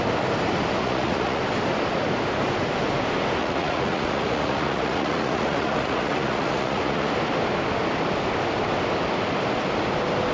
Lizard Point, UK
Southern Most point in England in a fog bank. Ship to shore acoustic signals